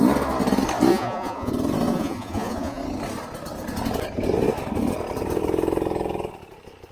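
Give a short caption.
Enduro dirt bike engines revving in short bursts.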